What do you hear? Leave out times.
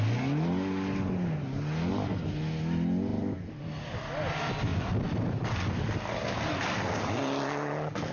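Rally car engine revved hard, its pitch climbing and dropping through several gear changes, over tyre and gravel noise on a wet dirt road.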